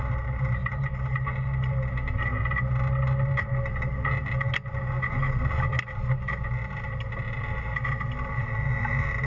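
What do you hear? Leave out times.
Four-wheel-drive rig's engine running low and steady as it crawls a rough trail, with a steady high whine over the rumble and frequent knocks and rattles from the body.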